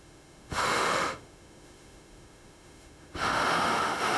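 Hot air balloon's propane burner firing in short blasts of rushing hiss: a brief one about half a second in, then a longer one near the end, cut off for a moment and fired again at once.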